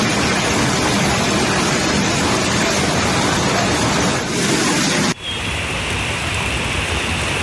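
Fast floodwater rushing and churning in heavy rain: a loud, steady wash of water noise. It cuts off suddenly about five and a half seconds in and gives way to a slightly quieter steady downpour with a faint high hiss.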